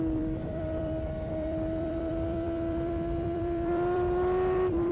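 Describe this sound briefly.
2019 Yamaha R6's inline-four engine through an Akrapovic Evolution Racing exhaust, running at high revs while riding.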